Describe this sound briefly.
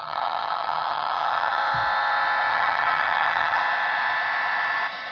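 Model train locomotives running past at close range.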